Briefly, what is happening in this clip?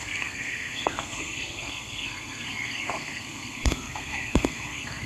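Outdoor ambience.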